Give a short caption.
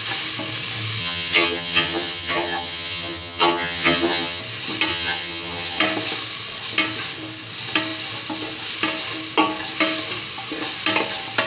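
Diced red and green bell peppers, green chilies and garlic sizzling in oil in a stainless steel pan, with a steady high hiss. They are being stirred, the utensil scraping and clicking against the metal many times.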